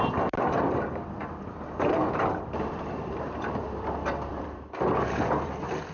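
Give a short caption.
Hydraulic excavator engine running with a steady low hum under irregular clanks and scrapes of road-repair work.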